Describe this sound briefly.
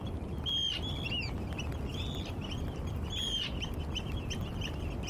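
Wadden Sea tidal-flat ambience.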